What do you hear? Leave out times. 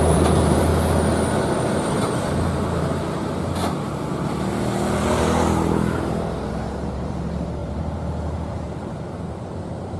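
Diesel engine of a FAW JH6 tractor unit running steadily as it hauls a lowbed trailer past, with a horn sounding.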